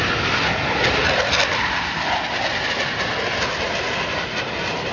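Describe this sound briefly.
Jet noise from US Navy Blue Angels F/A-18 fighters flying overhead, swelling and fading as the jets pass one after another.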